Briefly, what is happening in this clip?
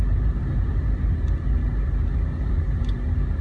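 Road and engine noise inside a moving car's cabin.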